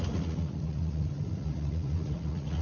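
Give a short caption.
Truck engine running steadily under way, heard inside the cab with road noise.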